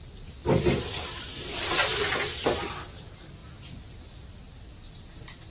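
Soft rustling and scraping as the baking paper and metal pizza peel under a sourdough loaf are handled. It starts sharply about half a second in and lasts about two seconds. A faint click comes at the start and another near the end.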